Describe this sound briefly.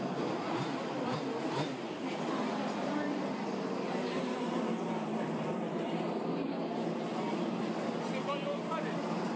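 Many large-scale RC cars' small two-stroke petrol engines running together as a continuous loud drone, with voices mixed in.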